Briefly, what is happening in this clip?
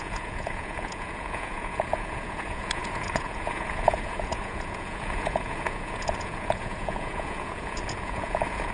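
Norco Sasquatch fat bike rolling fast down a rough dirt trail.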